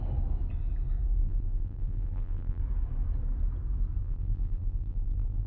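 Steady low rumble of engine and road noise heard inside a car's cabin.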